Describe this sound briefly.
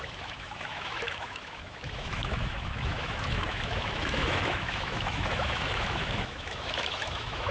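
Wind gusting against the microphone, with a rumble that swells and eases, over small waves lapping on a stony reservoir shore.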